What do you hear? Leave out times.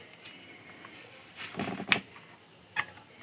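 Hands handling and dry-fitting model kit parts: a few light clicks and taps as pieces are pressed together.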